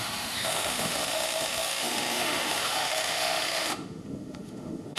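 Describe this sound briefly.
Cordless impact driver driving mounting bolts, its motor whine mixed with a rapid hammering rattle as it tightens.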